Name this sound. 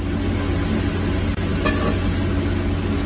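hammer drill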